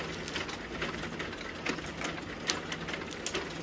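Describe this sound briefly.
Mahjong tiles clicking on an automatic mahjong table as players draw and discard.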